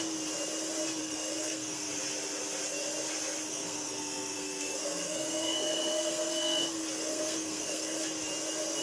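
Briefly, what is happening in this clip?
Hoover Enigma Evo PU31 bagged upright vacuum cleaner's 350-watt motor running, really quiet: a steady hum with a thin high whine and airy hiss, wavering slightly in pitch.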